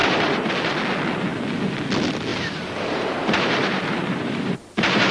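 Heavy artillery firing: several heavy blasts over a continuous rumble, with a brief break near the end.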